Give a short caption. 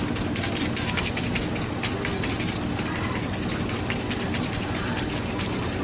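Flat paintbrush stroking and dabbing wet decoupage medium over wrinkled paper, with many small irregular crackles and swishes as the brush works the paper down.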